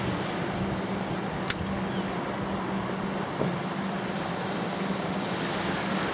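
Steady wind and surf noise on a sea wall with a constant low engine-like drone underneath, and one sharp click about one and a half seconds in.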